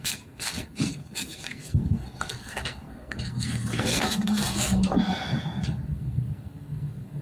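A run of sharp clicks and light clattering from objects being handled, dying away about five and a half seconds in.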